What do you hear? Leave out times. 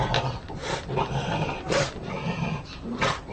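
A small dog scratching with its claws at a wooden door again and again, making vocal noises as it does.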